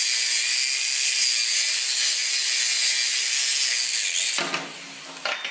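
Angle grinder with a cutoff wheel cutting through a steel rod, a steady high, hissing grind of wheel on metal with the motor's hum under it. It stops about three-quarters of the way through, followed by a few light knocks.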